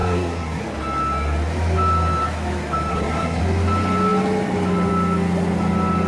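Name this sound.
backup alarm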